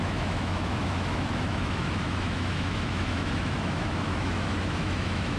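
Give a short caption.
Zenith CH 750 Cruzer light aircraft in steady cruise: constant engine and propeller drone mixed with heavy wind rush, heard from outside on the airframe.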